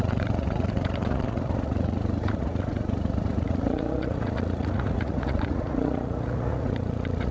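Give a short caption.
Single-cylinder four-stroke Honda trail bike engine running under load on a steep rocky climb, revs rising and falling with the throttle.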